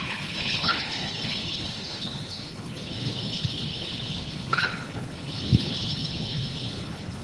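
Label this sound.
animal calls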